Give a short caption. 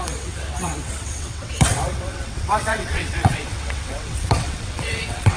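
A volleyball struck by players' hands and forearms during a rally.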